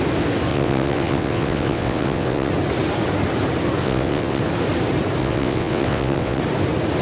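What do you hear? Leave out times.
Small waterfall pouring over boulders into a shallow rock pool: a steady, unbroken rush of falling water.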